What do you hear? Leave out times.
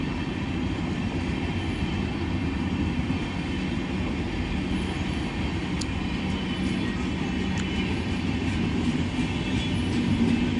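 Coaches of the 15707 Amrapali Express, an Indian Railways passenger train, rolling past on the track.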